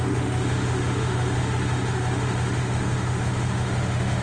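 A 6.7-liter Cummins turbo-diesel idling steadily through a 5-inch turbo-back exhaust with no muffler, with a deep rumble that sounds like a dump truck.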